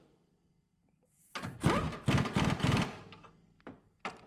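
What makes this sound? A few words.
impact wrench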